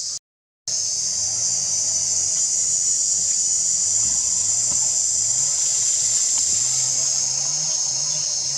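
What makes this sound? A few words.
insects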